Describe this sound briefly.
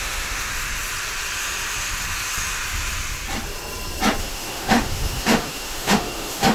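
Hunslet 0-6-0 saddle tank steam locomotive hissing loudly with steam billowing around its cylinders.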